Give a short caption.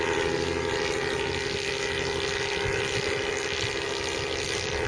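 Bailey V4-200 four-stroke paramotor engine and propeller running in flight.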